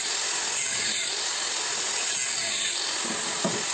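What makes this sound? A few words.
angle grinder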